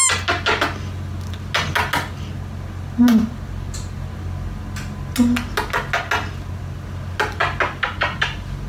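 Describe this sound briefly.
Quick runs of smacking kisses on a dog, three to five at a time.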